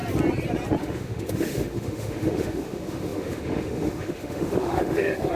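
Wind buffeting the microphone in a steady low rumble, with people's voices nearby at the start and again near the end.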